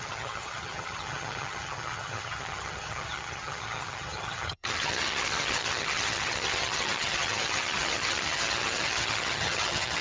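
Shallow stream running over stones, a steady rush of water, with low thumps on the microphone in the first half. About four and a half seconds in, after a brief dropout, the rush is louder and fuller, near a small weir spilling water.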